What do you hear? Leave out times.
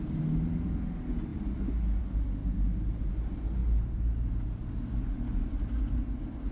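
Car engine and tyre rumble heard from inside the car as it drives through city traffic, with the engine note shifting as it speeds up and slows down.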